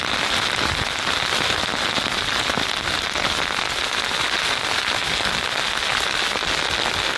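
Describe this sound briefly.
Ice pellets (sleet) pelting a tent, heard from inside: a dense, steady patter of tiny ticks on the fabric.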